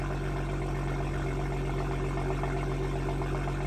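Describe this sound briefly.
BMW M235i's N55 turbocharged straight-six doing a factory cold start.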